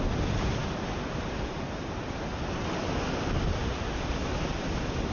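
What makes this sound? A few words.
ocean waves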